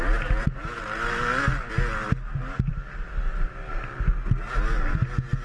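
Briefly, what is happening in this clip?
Dirt bike engine revving up and down again and again as the bike accelerates and backs off around a motocross track, with wind rush and jolts from the bumps on the rider-mounted camera.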